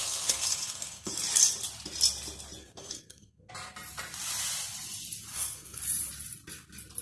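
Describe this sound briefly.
Roasted dals poured from steel bowls onto a large stainless-steel platter: dry lentils rattling and pattering onto the metal, with clinks of bowl against platter, in three spells.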